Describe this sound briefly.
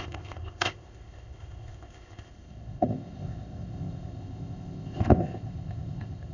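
Wires and plastic wiring-harness connectors handled at the back of a car stereo head unit: scattered small clicks and rustles, a few sharper clicks among them.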